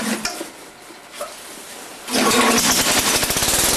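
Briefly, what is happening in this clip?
A 1970 Sears Suburban 12 garden tractor's engine being cranked by its starter in several separate bursts, the engine not catching.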